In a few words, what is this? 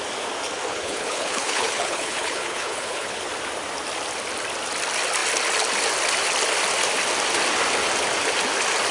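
ocean waves recording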